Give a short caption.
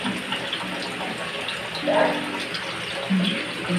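Pot of fish broth simmering: a steady watery bubbling hiss, with brief murmurs of voices in the background.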